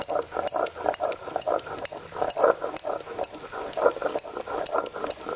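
Wet spice paste being ground on a shil-nora stone slab: the hand-held grinding stone is rocked and pushed back and forth in quick, even scraping strokes, about four a second, with sharp clicks of stone on stone.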